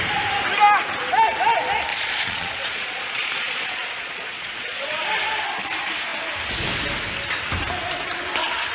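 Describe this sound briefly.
Ice hockey rink sound from game footage.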